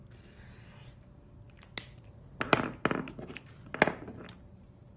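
Felt-tip marker rubbing across paper for about the first second, then a series of about five sharp clicks and knocks as the markers and their caps are handled and set down on the table.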